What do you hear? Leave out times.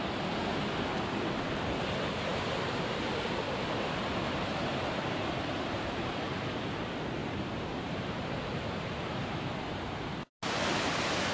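Grand River water rushing over a dam and down through whitewater rapids: a loud, steady rush.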